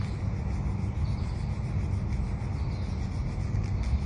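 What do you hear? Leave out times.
Scotch-Brite-type abrasive pad rubbing the small metal door-stop plate in short, repeated scratchy strokes, scuffing the surface rough so the JB Weld epoxy will bond.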